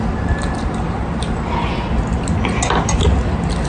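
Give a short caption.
Eating rice and curry by hand from metal plates: soft squishing as the rice is mixed.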